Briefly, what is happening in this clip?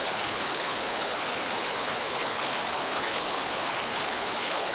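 Steady, loud rush of wind over a camera mounted on an aircraft's wing in flight, an even noise with no distinct engine note.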